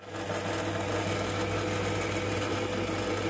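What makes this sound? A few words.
drill press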